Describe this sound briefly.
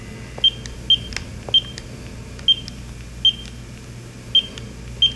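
A telephone keypad dialing a number: seven short beeps.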